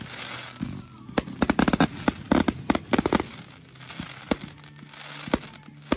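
Aerial fireworks going off: sharp bangs and crackling, with a rapid barrage of reports about one and a half to three and a half seconds in, then sparser single bangs.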